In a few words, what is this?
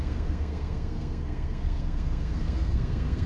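diesel locomotive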